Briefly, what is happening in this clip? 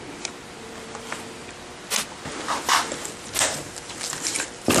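Upshur hit-and-miss model engine running fast with a dense, rapid mechanical clatter, fitted with heavy governor weights and only one of its two standard springs.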